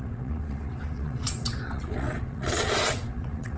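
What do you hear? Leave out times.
Biting and crunching on a frozen homemade popsicle of electrolyte drink.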